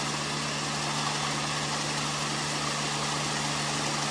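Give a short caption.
Engine of farm machinery running steadily.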